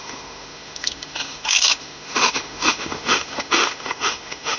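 A person biting into a light, flaky tortilla chip with a sharp crunch about two seconds in, then chewing it with repeated crisp crunches, about two or three a second.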